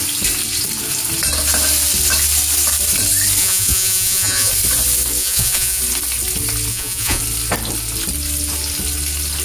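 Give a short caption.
Oil sizzling in an iron wok as ginger, carrot and fried bean curd stir-fry, with scattered clicks of a metal spatula against the wok.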